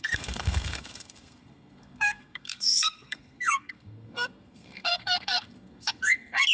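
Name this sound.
parakeet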